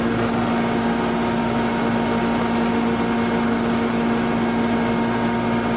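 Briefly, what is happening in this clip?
Red chilli grinding plant machinery running: a loud, steady motor hum with several fixed tones over a rushing noise, unchanging throughout.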